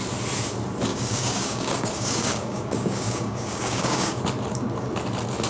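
White plastic protective wrapping rustling and crinkling in several uneven bursts as it is pulled and unwound from a new leather crossbody bag and its strap.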